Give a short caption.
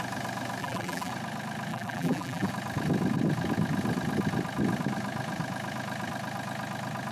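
Perkins four-cylinder diesel engine of a 1997 Sellick TM755 rough-terrain forklift idling steadily.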